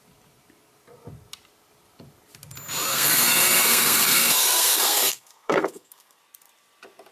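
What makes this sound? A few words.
drill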